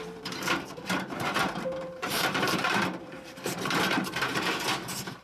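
Metal clattering and scraping as a small wood stove and a metal tool are handled with gloved hands: an uneven run of clicks and knocks.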